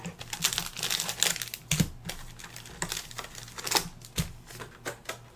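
Typing on a computer keyboard: irregular light clicks, with a few duller knocks in between.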